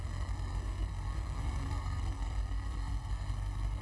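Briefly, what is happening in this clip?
Flight Design CTLS light aircraft in flight, its Rotax 912 flat-four engine and propeller running steadily at cruise power: a constant low drone with airflow hiss, heard from inside the cockpit.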